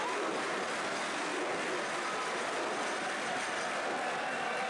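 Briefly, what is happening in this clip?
Arena crowd noise: a large audience of wrestling spectators shouting and cheering in a steady, loud roar.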